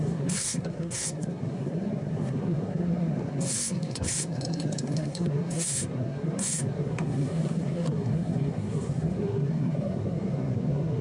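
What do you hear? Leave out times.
A few small clicks of a tiny part being trimmed by hand.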